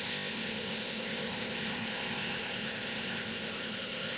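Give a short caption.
Turbocharged diesel engine of a John Deere pulling tractor running at full throttle under load.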